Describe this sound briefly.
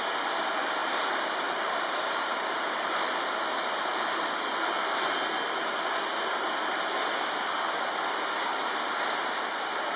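1878 Godard & Massey compound rotative beam engine turning over without steam, heard as a steady, even rushing hiss with no distinct beats.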